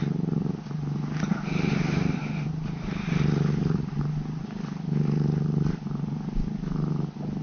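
Domestic cat purring close to the microphone, a faint low rumble that swells and eases about once a second with its breathing.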